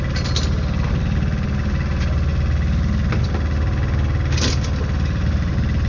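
A boat's engine running steadily at idle, a loud low drone with an even pulse. A short rustle about four and a half seconds in.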